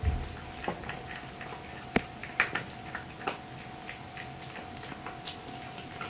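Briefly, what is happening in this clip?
Toy poodle chewing a dental chew on a plastic mesh toilet tray.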